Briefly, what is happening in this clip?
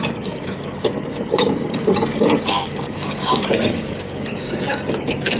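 Fishing reel being wound and ticking while a hooked chub is played in close to the bank, with irregular clicks and knocks.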